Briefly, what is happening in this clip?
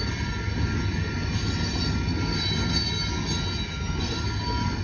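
Freight cars rolling through a grade crossing: a steady low rumble of wheels on rail, with brief high-pitched wheel squeals that come and go.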